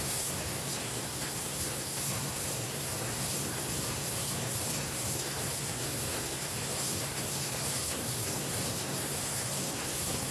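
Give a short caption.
Pencil-painting machine running, a steady hiss over a low hum.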